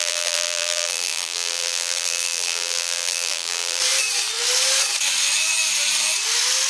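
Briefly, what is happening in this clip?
Corded angle grinder spinning up.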